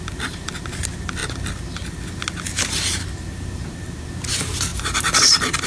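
Fountain pen nib faintly scratching across paper in a run of short hatching strokes, with a pause of a second or so about halfway through. The pen is drawn slowly to test whether its carbon ink still skips.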